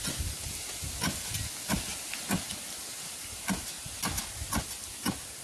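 About ten short, sharp clicks spaced unevenly half a second to a second apart: a long-handled digging bar stabbing down into hard, dry earth while a hole is dug by hand.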